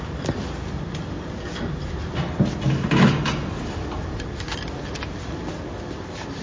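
Clicks and knocks of a metal access door on a jute cutting machine being worked loose and swung open for removal, loudest in a short clatter about three seconds in, with a few sharp metallic ticks about four and a half seconds in.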